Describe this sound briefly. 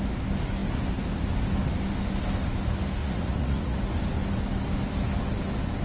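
Marine diesel engines of a departing cargo ship and its assisting tugboat droning steadily, with a low hum over a wash of machinery and water noise.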